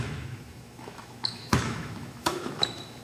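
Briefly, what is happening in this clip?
Basketball dribbled on a hardwood gym floor: several sharp bounces, each ringing out in the large hall, with brief sneaker squeaks between them.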